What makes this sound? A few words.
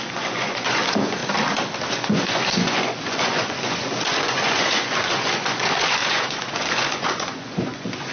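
paper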